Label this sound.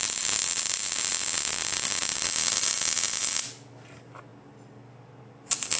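welder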